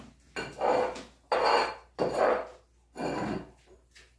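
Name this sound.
wood stove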